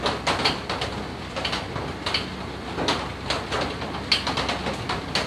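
Irregular light clicks and knocks of plastic parts being handled as round discs and their rubber mounts are pressed into the plastic base of a humidifier.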